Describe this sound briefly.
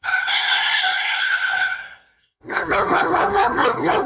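A series of farm-animal calls: the tail of a rooster's crow.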